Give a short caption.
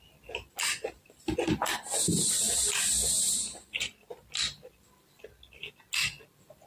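Close-miked chewing of a mouthful of rice, with wet mouth clicks and smacks at irregular intervals.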